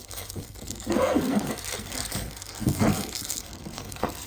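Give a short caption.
Plastic film wrapper of a 7-Eleven onigiri being torn open and crinkled as it is pulled away from the nori, with several sharp snaps of the film.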